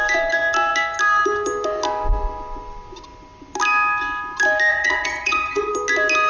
Popocatepetl - Lolas Spieluhr
die geheimnisvolle zeitmanipulation der spieluhren